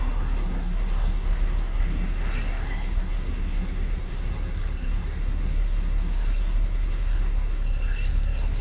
蘆竹區公所站, Luzhu Dist., Taoyuan City - At the bus station
At the bus station, Birds sound, traffic sound